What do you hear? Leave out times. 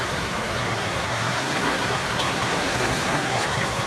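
Muddy floodwater rushing fast across pavement and around a fire hydrant.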